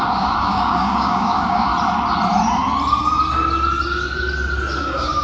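Emergency vehicle siren wailing, its pitch rising slowly for a couple of seconds and then falling, over a steady low rumble.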